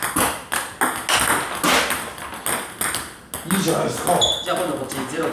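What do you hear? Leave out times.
Table tennis rally.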